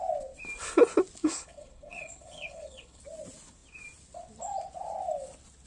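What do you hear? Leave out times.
Birds calling.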